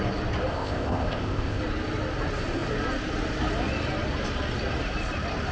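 Street ambience: indistinct voices of passers-by over a steady low rumble of traffic.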